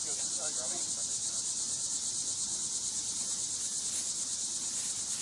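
Chorus of insects calling: a steady, high-pitched drone with a fast, even pulse.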